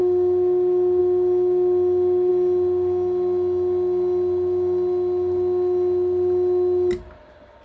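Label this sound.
electric motor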